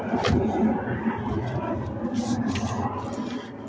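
A single sharp knock about half a second in, then rustling and shuffling handling noise as someone leans through a car's open rear door into the back seat.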